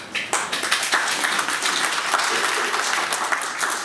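Audience applauding, many hands clapping together, starting about half a second in.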